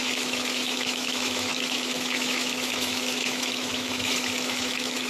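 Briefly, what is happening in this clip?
Chicken pieces shallow-frying in hot oil in a non-stick wok: a steady sizzle full of small crackles and pops. A steady low hum runs underneath.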